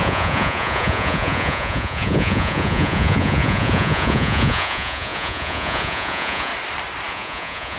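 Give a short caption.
Wind buffeting the microphone, with a steady hiss of skis sliding over packed snow.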